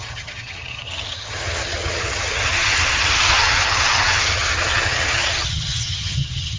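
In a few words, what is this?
skis on snow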